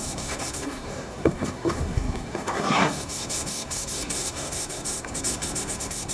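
Cloth rag rubbing tung oil finish onto a walnut wood base in quick repeated wiping strokes, about five a second in the second half.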